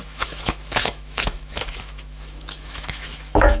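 Tarot cards being shuffled by hand: a string of irregular soft flicks and taps.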